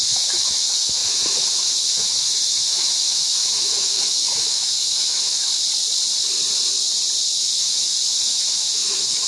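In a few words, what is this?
water splashing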